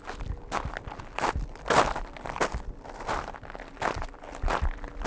Sound effects > Natural elements and explosions
Sounds from the backyard
Nature, Outside, Fieldrecording